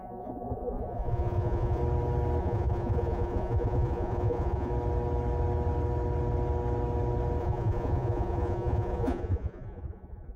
Sound effects > Objects / House appliances
HVAC Blower Fan
The blower from a 1980's York forced-air furnace starting up.
blower, ventilation, fan, air, hvac, furnace, ac